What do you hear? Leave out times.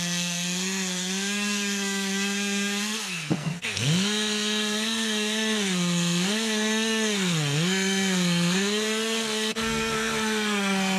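Stihl MS 441 two-stroke chainsaw at full throttle cutting a fallen tree, its pitch sagging again and again as the chain bites into the wood.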